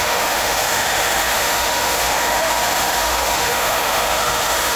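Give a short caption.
Handheld hair dryer running steadily with a faint whine in its rush of air, blowing wet acrylic paint outward across a canvas.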